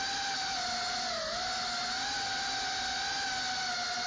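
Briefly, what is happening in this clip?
FPV quadcopter's electric motors and propellers whining loudly, picked up by the drone's onboard camera.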